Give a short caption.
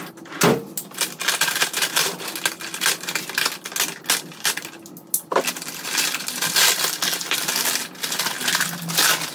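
Plastic bag wrapping and cardboard packaging being torn open and crinkled as a rebuilt turbocharger is unpacked.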